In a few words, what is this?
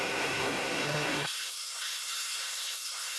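hand saw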